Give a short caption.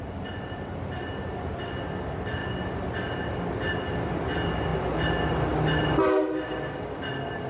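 Amtrak Acela Express trainset approaching along the station platform, growing steadily louder as it draws near.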